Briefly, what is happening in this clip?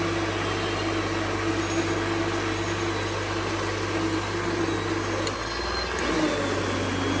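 Electric countertop blender running under load, pureeing ripe papaya chunks into juice.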